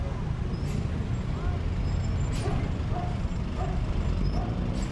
Cra., Bogotá, Colombia - Venececia, Av. 68
It is a main avenue in a popular and commercial neighborhood in the south of Bogota. The engines of the cars and buses that pass through this area at 6pm as the main corridor. The whistles of cars and motorcycles are heard from time to time in the foreground along with people riding their bicycles at a considerable speed. People pass by talking loudly in colloquial language.
21 May 2021, 18:00